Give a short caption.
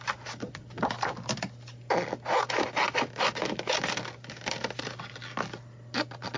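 Paper and card being handled on a craft desk.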